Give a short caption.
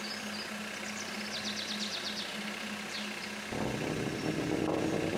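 Birds chirping in quick repeated calls, with a faint steady hum underneath.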